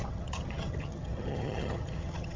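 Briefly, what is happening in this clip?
Close-miked eating sounds: wet chewing, mouth clicks and smacks, and gloved fingers working fried chicken and rice on a plate, over a steady low hum.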